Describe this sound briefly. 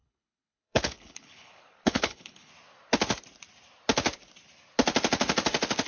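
AK-pattern select-fire rifle shooting.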